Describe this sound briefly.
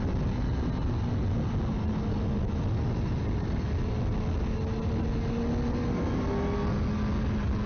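Kawasaki Ninja ZX-6R inline-four engine under way on a racetrack, heard through heavy wind rush on a helmet-mounted camera.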